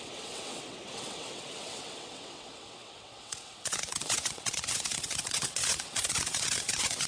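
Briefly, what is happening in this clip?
Ground fountain firework spraying sparks with a steady hiss, broken by a couple of single pops.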